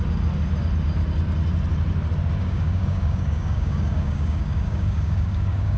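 Old tractor engine running steadily under load, driving a mounted corn picker as its elevator feeds ear corn into a gravity wagon: a constant low, deep machine drone.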